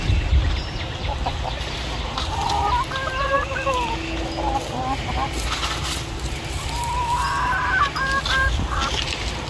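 Backyard chickens clucking in two short runs of calls, one about two and a half to four and a half seconds in and another about seven and a half seconds in, over a low steady rumble.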